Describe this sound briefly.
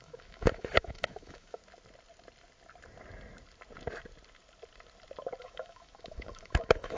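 Sea water heard through a submerged action camera.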